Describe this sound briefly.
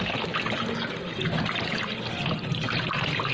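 Tap water running and splashing into a plastic bowl in a stainless steel sink as frozen chicken is rubbed and rinsed in it by hand, with small splashes and knocks throughout.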